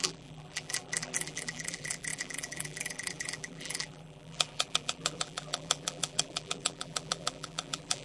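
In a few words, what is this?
fingernail tapping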